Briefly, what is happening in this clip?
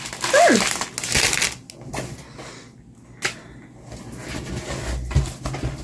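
Plastic packaging crinkling as it is handled.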